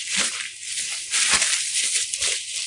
Sound effects > Human sounds and actions
Crumple of paper towel.